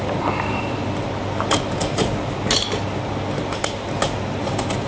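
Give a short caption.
Small carving knife cutting and scraping pumpkin rind: scattered short scratches and clicks, a few sharper ones, over a steady low hum.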